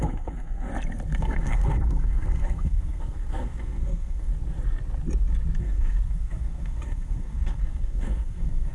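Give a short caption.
Loud, muffled rumbling of water moving against the camera, with scraping and knocking as it is handled.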